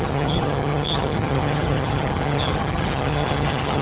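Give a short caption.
Distant jet rumble from a McDonnell Douglas KC-10A Extender's three turbofan engines at takeoff power as the tanker rotates and lifts off. A small bird chirps repeatedly over it in short high notes.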